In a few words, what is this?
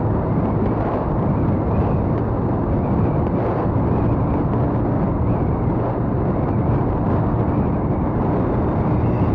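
scooter ride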